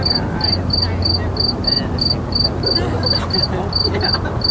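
A cricket chirping in a steady, even rhythm of short high chirps, about three a second, over a low, constant hum of distant freeway traffic.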